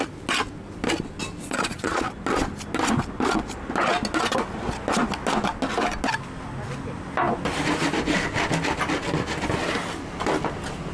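Metal tray and scraper scraping and knocking on a wooden table as a mass of hot peanut brittle is worked, in quick repeated strokes of about three a second. The strokes stop for a moment about two-thirds of the way through, then give way to rougher scraping.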